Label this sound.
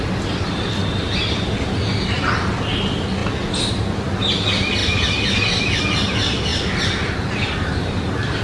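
animal chirps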